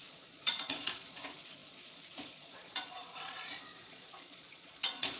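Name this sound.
spatula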